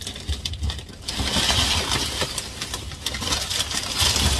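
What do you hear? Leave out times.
Plastic bubble wrap and plastic sheeting rustling and crinkling as they are handled.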